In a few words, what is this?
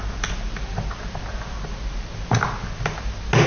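vacuum brush head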